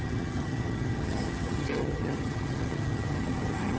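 Hardinge XR700 vertical machining center's table traversing at rapid on the Y axis: a steady machine hum with a low rumble and a constant whine, with a brief clank about two seconds in.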